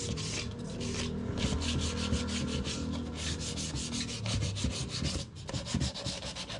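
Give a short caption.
Hand sanding of wood with sandpaper.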